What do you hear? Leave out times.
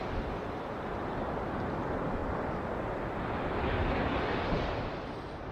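Surf washing on a beach: a steady hiss of waves.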